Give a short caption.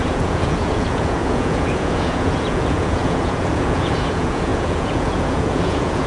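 Steady outdoor background noise with a low rumble, dotted with faint, scattered short bird chirps.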